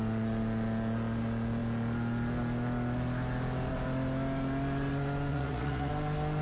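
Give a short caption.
BMW E36 race car engine heard from the cockpit, pulling hard with its pitch climbing slowly through long stretches in gear.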